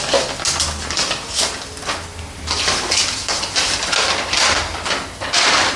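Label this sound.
paper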